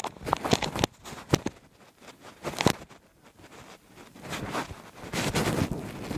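Handling noise on a phone's microphone: irregular knocks, bumps and rubbing as the phone is swung about and carried, with a rustling stretch near the end.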